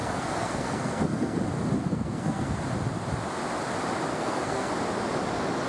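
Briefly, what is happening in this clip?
Whitewater rapids of a fast mountain river rushing over rock: a loud, steady rush of water, with some wind buffeting the microphone.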